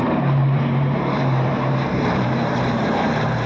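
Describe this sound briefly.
Boeing B-29 Superfortress's four Wright R-3350 radial engines and propellers running loudly, with a low steady hum, as the bomber passes overhead.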